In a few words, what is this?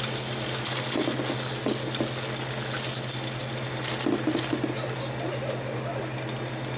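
sizzling chicken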